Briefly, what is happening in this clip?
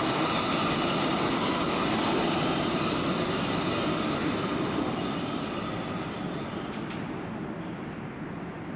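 An R142A subway train accelerating out of the station.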